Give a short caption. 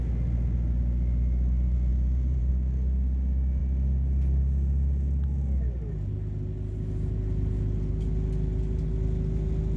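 MAZ-226 bus heard from inside the cabin while under way, its engine and drivetrain running with a steady low hum.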